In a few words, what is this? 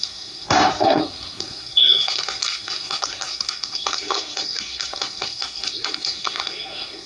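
slime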